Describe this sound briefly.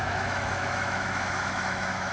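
Tractor engine running steadily while working a side-mounted grass mower through a hayfield, a low drone that fades gradually as the tractor moves away.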